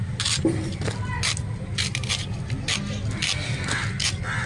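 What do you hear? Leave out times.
Taro stalks being chopped on a boti, a fixed curved iron blade.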